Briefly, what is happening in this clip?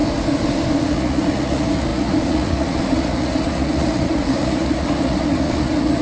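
Claas Lexion 550 combine harvester working wheat under steady load, its engine and threshing machinery running with a constant hum and a faint high whine.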